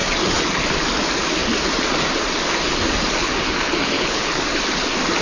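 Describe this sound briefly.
Steady rushing of river water.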